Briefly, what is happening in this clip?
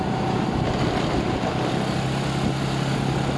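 Small motorcycle engine running at a steady cruising speed, with an even rushing noise of wind and road under it.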